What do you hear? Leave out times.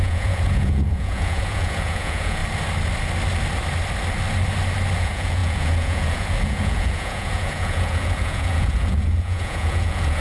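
BMW E46 M3's 3.2-litre straight-six engine running hard at track speed, heard from inside the cabin along with road and wind noise.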